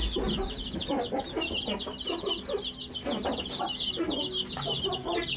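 Chicks about two weeks old peeping continuously in many quick, high cheeps, with a few low clucks from the mother hen.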